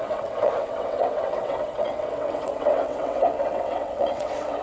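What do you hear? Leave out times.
Steam-locomotive sound from a Zimo MX699 sound decoder running Mathias Henning's sound project in a garden-railway model of the Saxon IK tank locomotive, played through the model's small speaker.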